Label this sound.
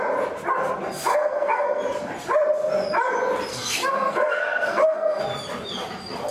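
dog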